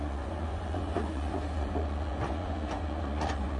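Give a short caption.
A heavy diesel engine on earthmoving machinery runs steadily throughout, with a low rumble and a held tone. Several sharp knocks break in at irregular intervals.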